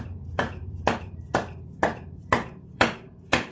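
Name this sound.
hammer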